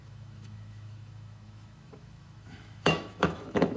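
Three sharp metallic clinks in quick succession about three seconds in, each with a short ring: a hand tool knocking against the portable bandsaw's metal wheel as a rubber tire is fitted. A steady low hum runs underneath.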